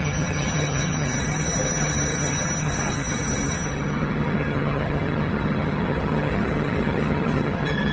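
Electric multiple-unit train standing at an underground platform with its doors open: a steady low rumble with a thin high-pitched electrical whine that cuts off abruptly about halfway through, then a beeping tone near the end.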